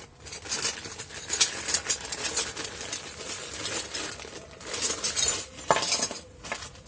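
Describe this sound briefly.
Steel bolts and nuts clinking as they are handled and set down, with several sharp clicks, between long stretches of a plastic parts bag crinkling.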